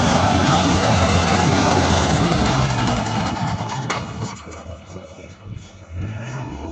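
Rice combine harvester's engine and threshing machinery running loud, then fading over about two seconds as it moves off. Near the end a second, steadier engine sound rises in pitch and settles.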